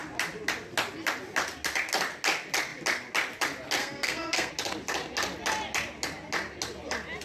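Hands clapping close by in a steady rhythm, about four claps a second, as spectators applaud at a football match. A voice ends just as the clapping starts.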